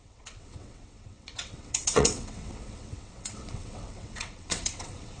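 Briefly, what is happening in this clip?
Socket ratchet clicking in short runs as the bolts of a Harley Twin Cam's chrome transmission side cover are nipped up before final torquing.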